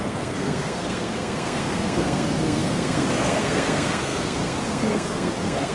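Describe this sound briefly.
Ocean surf breaking on a sandy beach: a steady, even rush of waves.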